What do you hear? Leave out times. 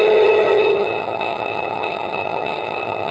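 ESU LokSound 5 sound decoder in an HO-scale EMD GP38-2 model, playing a diesel engine idling through a small speaker.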